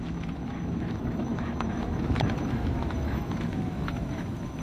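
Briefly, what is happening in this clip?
Renault Trezor electric concept car driving past, mostly tyre and road noise.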